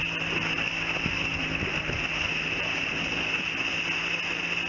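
Motorboat engine running steadily at cruising speed, a constant hum that holds one pitch, under the rush of wind and water past the hull.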